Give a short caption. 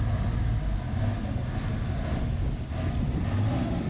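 Outboard motor of a Quicksilver 555 motorboat running steadily at low harbour speed, a constant low drone.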